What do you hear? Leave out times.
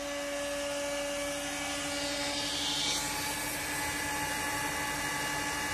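CNC router spindle running at a steady high pitch while its profile bit mills a raised-panel edge into a wooden panel.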